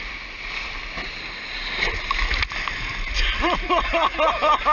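Whitewater rushing around an inflatable raft, with a single sharp knock about two and a half seconds in. From about three and a half seconds, rafters' voices shout in quick repeated calls over the water.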